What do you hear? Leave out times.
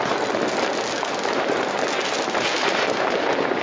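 Many fireworks and firecrackers going off at once across a town: a dense, unbroken crackle of pops and bangs with no single blast standing out.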